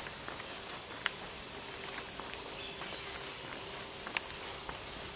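A chorus of cicadas shrilling steadily in the trees, a continuous high-pitched buzz, with a few faint ticks underneath.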